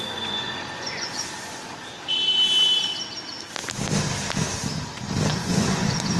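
Street ambience: a low traffic hum with a few high chirps and whistle-like tones in the first half, and two sharp clicks just before the middle. A vehicle engine then rumbles steadily, louder, through the last few seconds.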